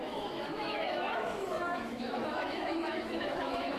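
Women chattering in a crowded hall, several voices talking over one another.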